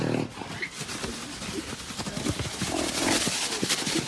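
Arabian stallion: a short, low, throaty vocal sound at the very start, then irregular hoofbeats on sand as it moves about the arena.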